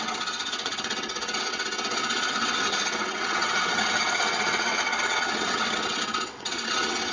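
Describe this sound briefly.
Lathe gouge cutting a spinning resin-and-burl hybrid blank: a loud, steady scraping hiss of the cut.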